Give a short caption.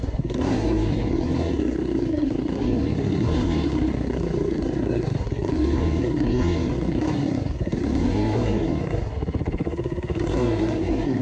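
Yamaha WR450F's single-cylinder four-stroke engine working under load up a steep rocky hill, its revs rising and dipping with the throttle, with clatter from the bike over the rough ground.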